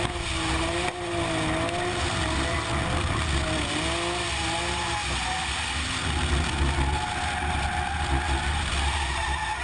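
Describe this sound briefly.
Toyota Supra's 2JZ straight-six engine revving up and down as the car drifts, with tyres squealing and skidding.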